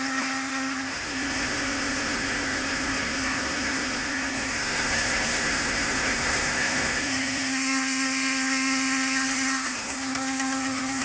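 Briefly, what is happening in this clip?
Nail-making machine running at production speed.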